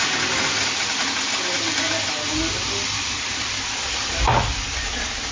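Eggs, sliced hot dogs and bologna frying in a skillet, a steady sizzle, with a single sharp knock about four seconds in.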